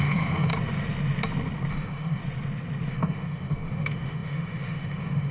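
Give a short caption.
Wind rushing over the microphone of a camera mounted on a hang glider in flight.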